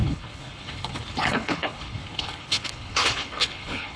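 Metal clanks and clinks of the chickens' iron hooks knocking against the rotisserie wheel's rods and the metal pan as the grilled chickens are unhooked and piled in. There are two sharp clanks about one and a half seconds in, another cluster near three seconds, and light taps between.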